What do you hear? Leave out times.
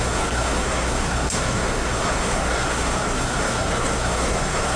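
Spring-loaded blood-glucose lancing device clicking.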